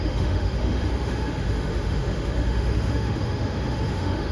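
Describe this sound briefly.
Industrial wood-waste shredder and its belt conveyors running steadily: a continuous low mechanical rumble with a faint steady whine on top.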